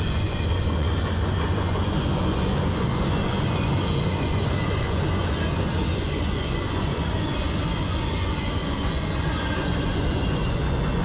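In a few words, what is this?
freight train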